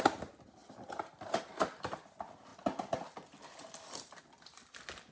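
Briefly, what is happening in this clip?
Cardboard trading-card mega box torn open by hand and its foil packs pulled out.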